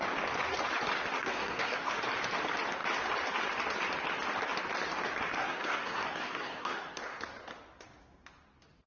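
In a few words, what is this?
applause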